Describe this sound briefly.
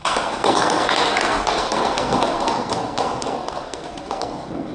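A group of people clapping in applause.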